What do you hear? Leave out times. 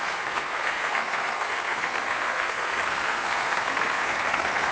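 Large audience applauding steadily: dense, even clapping.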